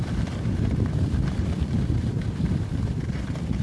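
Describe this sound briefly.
Wind buffeting the microphone during a downhill ski run, a steady low rumble.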